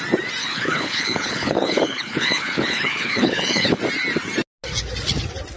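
A flock of ring-billed gulls calling, many short rising-and-falling cries overlapping with lower squawks. Near the end the sound cuts out for an instant and gives way to a steady low rumble.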